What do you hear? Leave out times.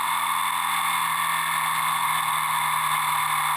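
Ducati Sport 1000's air-cooled L-twin running at steady cruising revs under way, over heavy wind rush on the onboard camera.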